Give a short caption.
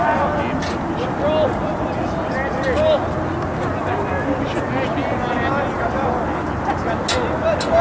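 Players and spectators calling and shouting across an open lacrosse field.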